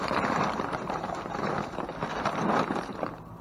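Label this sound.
plastic bag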